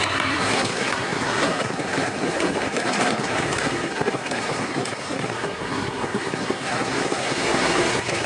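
ATV engine running steadily at trail speed, with the rough noise of the machine jostling over a dirt trail.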